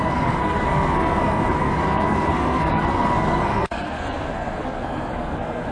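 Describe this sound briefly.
British Rail Class 46 'Peak' diesel locomotive D182's Sulzer twelve-cylinder engine idling at a standstill.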